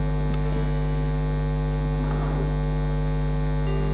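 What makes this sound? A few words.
mains hum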